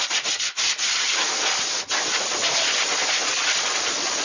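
Compressed-air blow gun hissing as it blasts dust out of an old PC tower: several short bursts in the first second, then a steady blast of about four seconds with a brief break near two seconds.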